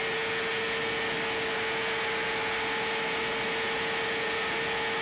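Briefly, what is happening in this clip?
2010 BMW S1000RR's inline-four engine held at full throttle high in the rev range near top speed.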